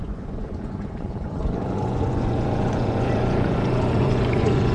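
Outboard motor of a canopied swamp tour boat running steadily, growing louder from about two seconds in as the boat comes alongside.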